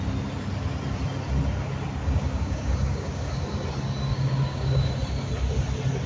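Marine engines running with a low, steady rumble as a landing-craft cargo vessel and the small boat on its line pass close by.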